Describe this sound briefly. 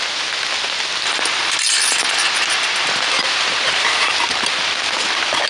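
Steady rain hiss.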